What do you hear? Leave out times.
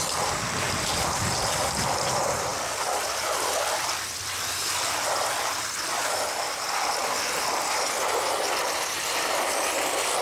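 Water spraying steadily from a hose watering wand onto plastic trays of seedlings.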